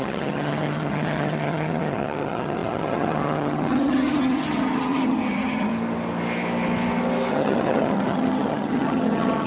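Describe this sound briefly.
Historic racing cars running through a bend one after another, several engines heard at once, their pitch climbing under acceleration and dropping at the gear changes.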